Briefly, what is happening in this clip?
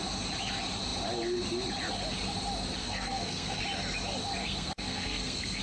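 Morning bush ambience: a steady high-pitched insect drone with birds calling over it, short falling whistles and lower chirping, warbled notes.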